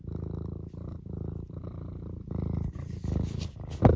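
Domestic tabby cat purring right at the microphone, in steady cycles of about half a second with short breaks between them. About four seconds in there is a single loud bump as the cat's fur presses against the microphone.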